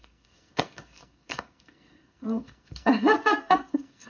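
Hands shuffling a deck of oracle cards, with a few crisp card snaps in the first two seconds. From about halfway in, a woman's voice joins, louder than the cards.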